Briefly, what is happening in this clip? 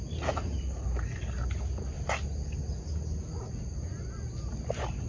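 Steady high-pitched drone of insects.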